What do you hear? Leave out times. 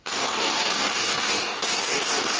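Tokyo Marui S&W M&P9 gas blowback airsoft pistol firing.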